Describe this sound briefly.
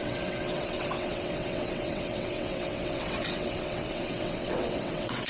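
A steady machine hum with a few light taps and crinkles of aluminium foil cake cups as they are handled while batter is piped into them.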